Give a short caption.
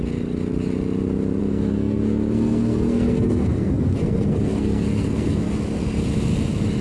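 Motorcycle engine with an Akrapovic exhaust, heard from on board the bike.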